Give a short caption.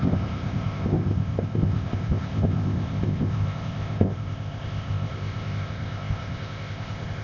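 Boat's engines running steadily: a constant low rumble with a steady high whine on top, mixed with wind noise.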